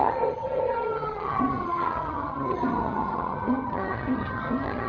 Buddhist Temple, Luzhou - Taiwanese Opera
in the Temple Square, Taiwanese Opera, Binaural recordings, Sony PCM D50 + Soundman OKM II
New Taipei City, Taiwan, 22 October 2013, 16:39